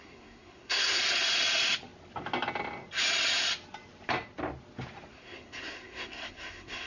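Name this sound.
spray can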